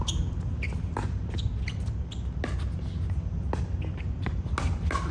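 Pickleball paddles striking the ball and the ball bouncing on the court: a string of sharp pops at irregular intervals, some faint and some close, the loudest three coming near the end.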